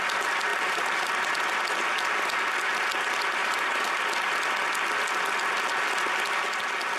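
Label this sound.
applause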